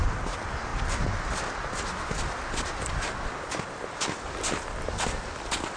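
Footsteps crunching in snow at a walking pace, about two steps a second.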